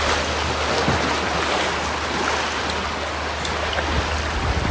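Sea water washing gently against shoreline rocks, a steady rushing hiss with a low rumble underneath and a few soft thumps near the end.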